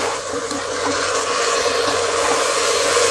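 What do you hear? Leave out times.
Hot oil and masala sizzling in a pressure cooker pot as freshly washed, wet rice is tipped in.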